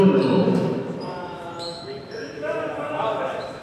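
Basketball game sounds on a hardwood gym court: indistinct voices of players and spectators, a basketball bouncing, and short sneaker squeaks. A single sharp knock comes near the end.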